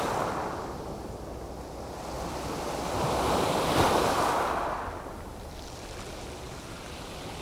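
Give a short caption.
Ocean surf.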